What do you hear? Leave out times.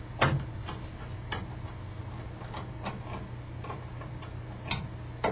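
Scattered clicks and taps of screws and metal parts being handled as a part is unscrewed and taken off the top of a Pyrotronics System 3 fire alarm control panel.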